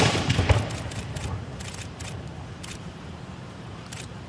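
Aerial firework going off: a sharp bang at the start, then a rapid crackle of many small reports that fades over about two seconds, with a few scattered pops up to about three and a half seconds in.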